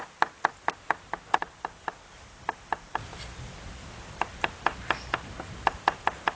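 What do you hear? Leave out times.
Large kitchen knife slicing a cucumber into rounds on a wooden cutting board.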